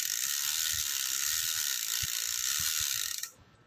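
Bicycle rear freehub ratchet clicking rapidly and evenly as the cassette spins, with the oiled chain running through a wiping rag; the clicking stops abruptly about three and a half seconds in, when the cassette comes to rest.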